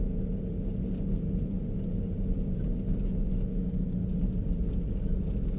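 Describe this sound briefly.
Motor vehicle driving at a steady speed, heard from inside the cab: a continuous low engine drone with road noise.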